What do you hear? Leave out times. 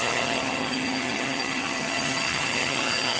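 Hoover React Powered Reach upright vacuum cleaner running steadily while pushed back and forth over carpet. A high motor whine and airflow hiss sit over a lower hum that wavers slightly with each stroke.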